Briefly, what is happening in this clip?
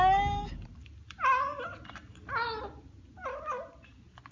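Cat meowing.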